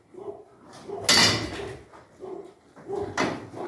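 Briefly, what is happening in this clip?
Dairy cows eating hay at a metal feed barrier.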